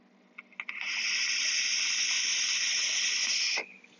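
A hit taken on a box-mod vape: a couple of faint clicks, then a steady airy hiss of nearly three seconds that cuts off sharply.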